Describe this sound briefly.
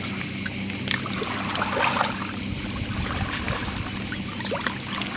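Shallow sea water lapping and small splashes around a wading dog's legs, with scattered soft ticks. A steady low hum and a steady high hiss run underneath.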